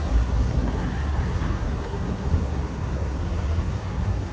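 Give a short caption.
Street noise with road traffic going by: a steady low rumble and hiss of passing cars.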